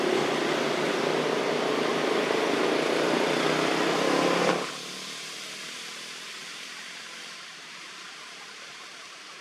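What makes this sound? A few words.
ambient noise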